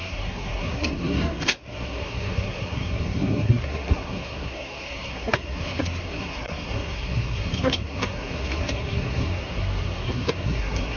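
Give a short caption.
A steady low mechanical rumble with a few sharp light knocks while stainless steel square tubes are handled on a workbench.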